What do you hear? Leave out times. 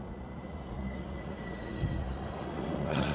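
Four 55 mm electric ducted fans of an RC Airbus A380 model whining in flight overhead: a steady high whine that falls slightly in pitch over a low rumble.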